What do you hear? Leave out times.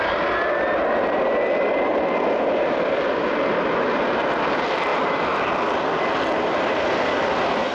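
Vickers VC10's four rear-mounted Rolls-Royce Conway jet engines at high power as the aircraft rolls along the runway.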